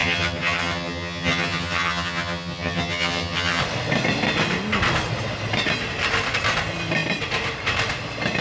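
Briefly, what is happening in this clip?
Intermodal freight train's flatcars loaded with trailers and containers rolling past: a continuous rumble of steel wheels on rail with a fast, irregular clickety-clack.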